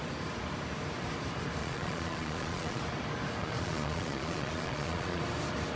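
Sandpaper on a wooden hand sanding block scrubbing back and forth over the gray primer of a cabinet door, sanding the flat face and the inside edge in the same strokes. The strokes become quicker and more distinct about three and a half seconds in.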